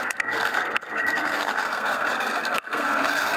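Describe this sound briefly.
Motorcycle running at a steady speed, engine and road noise with a high whine that slowly wavers up and down in pitch, and a few brief dips in loudness.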